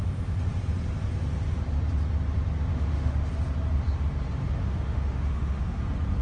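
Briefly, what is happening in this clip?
Greyhound coach in motion: its diesel engine and road noise make a steady low drone.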